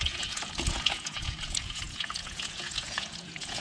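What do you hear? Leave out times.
Shallow water trickling and splashing while a bamboo fish trap and a bowl of live small fish and crabs are handled. Many small ticks and splashes run through it.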